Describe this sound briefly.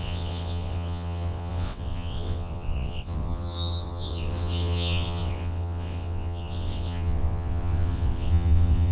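Outdoor garden ambience.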